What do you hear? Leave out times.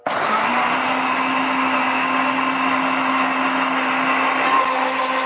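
A couple of short plastic knocks as the blender's lid and jar are handled.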